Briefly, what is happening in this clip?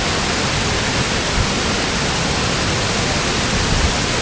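Man-made waterfall cascading over rockwork into a pool: a steady rush of falling water.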